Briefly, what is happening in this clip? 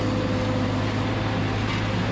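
Tracked feller buncher running hard with its disc saw head spinning: a steady low engine hum under high whining tones.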